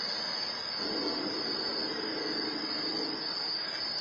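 Crickets chirring steadily in a high, even drone over a faint hiss, as picked up by an outdoor security camera's microphone. A faint low hum comes in about a second in and fades out after about three seconds.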